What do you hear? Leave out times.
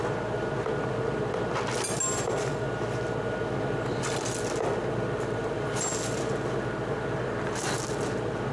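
Hammer blows on a red-hot spring-steel bar, over a steady hum. A few scattered strikes come first.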